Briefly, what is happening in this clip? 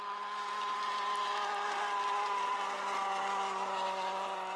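Petrol two-stroke engine of a model shovel-nose hydroplane running at high, steady revs as the boat speeds past.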